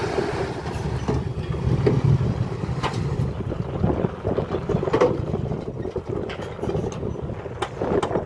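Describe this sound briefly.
Diesel engines of small dump trucks running while they tip loads of dirt and broken stone.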